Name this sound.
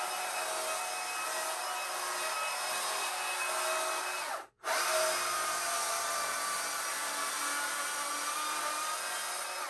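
chainsaw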